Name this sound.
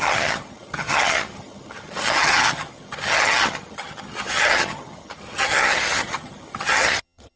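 foam scraper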